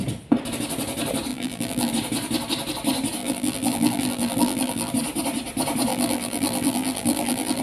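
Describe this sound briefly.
Felt-tip marker scribbling rapidly back and forth on paper, colouring in an area.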